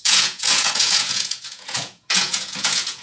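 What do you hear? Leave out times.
Loose coins clinking and rattling in a plastic bowl as hands rummage and sift through them: rapid, irregular clatter with short pauses.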